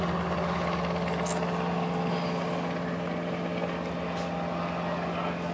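Steady drone of light aircraft: a small helicopter hovering and the Cessna 152's four-cylinder engine at take-off power, heard through window glass.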